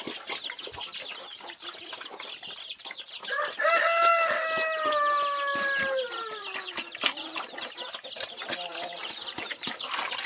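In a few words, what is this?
rooster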